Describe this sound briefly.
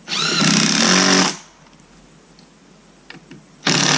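Cordless drill driving screws into pallet wood in two runs.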